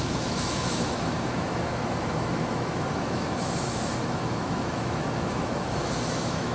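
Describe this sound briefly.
Okuma Multus B200-II multitasking CNC lathe milling a metal block with its milling spindle under flood coolant: a steady machine noise with the hiss of coolant spraying onto the cut.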